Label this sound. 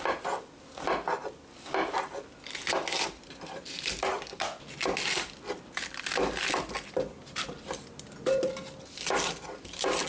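knife chopping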